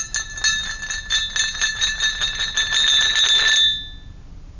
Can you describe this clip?
Sound effects > Other mechanisms, engines, machines
metal shop foley -233
rustle, sound